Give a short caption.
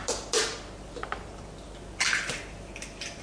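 An egg being cracked.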